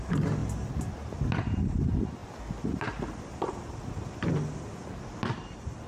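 A basketball bouncing on an asphalt court and striking the hoop: several sharp thuds about a second apart, the loudest near the end.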